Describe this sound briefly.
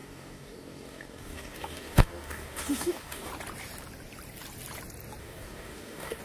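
Shallow seawater sloshing and trickling around someone wading.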